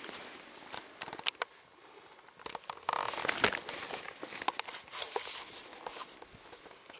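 Hiking footsteps crunching and rustling through dry leaf litter, twigs and low plants, a run of sharp crackles with the densest rustle about two and a half to four seconds in.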